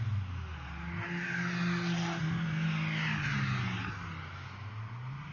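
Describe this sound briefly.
Classic cars' engines accelerating away along a race track, their notes rising and falling in pitch.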